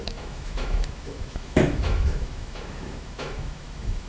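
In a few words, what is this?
clicks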